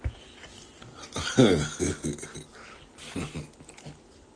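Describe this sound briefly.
A man's voice making a few short, wordless mumbling or grunting sounds.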